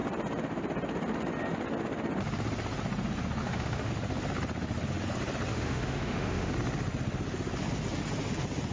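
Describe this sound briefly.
Kamov Ka-52 attack helicopters running, their coaxial rotors and turbine engines heard across several shots. The sound changes abruptly a few times: steady engine tones over a continuous rotor noise.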